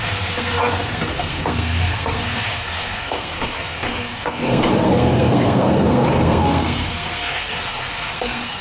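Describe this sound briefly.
Chopped onion, green chillies and ginger-garlic frying in hot oil in a wok: a steady sizzle, with a spatula scraping and clicking against the pan as the mixture is stirred.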